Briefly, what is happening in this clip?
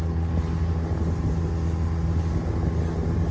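A small boat's outboard motor runs at a steady speed under the rush of water and wind.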